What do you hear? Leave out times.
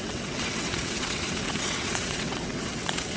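Green peppers sizzling in a frying pan on a camp gas burner.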